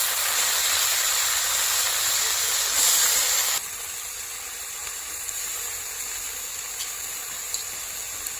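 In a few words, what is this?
frying food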